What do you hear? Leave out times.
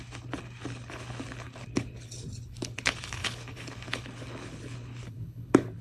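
Hands crushing and crumbling blocks of reformed gym chalk: irregular dry crunches and crackles as the blocks break into powder, with a few sharper snaps now and then.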